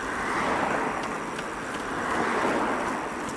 Upper Mount Royal, Calgary, AB, Canada - Riding My Rusty Bike To the Store and Back
For this recording, I mounted an H4N onto my bike and pressed the red button. This recording was part of the Sonic Terrain World Listening Day 2014 Compilation [STR 015].
7 April 2014